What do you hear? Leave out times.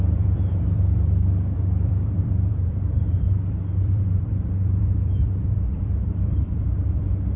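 A steady low engine hum, slowly growing louder.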